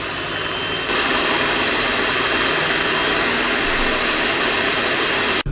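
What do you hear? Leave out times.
Electric hand mixer running steadily, its twin beaters whisking egg batter in a stainless steel bowl.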